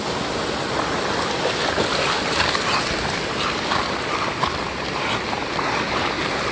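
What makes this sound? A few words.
ocean surf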